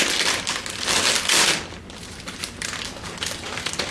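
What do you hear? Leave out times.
Clear plastic cookie bag with a cardboard header crinkling as it is pulled open by hand.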